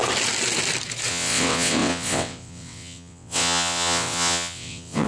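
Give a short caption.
Thin plastic shopping bags crinkling and rustling as they are handled, in two spells.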